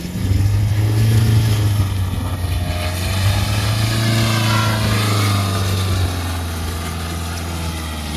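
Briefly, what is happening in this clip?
Mahindra Thar 4x4 engine revving under load as it pulls through deep mud.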